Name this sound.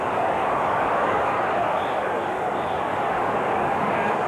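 crowd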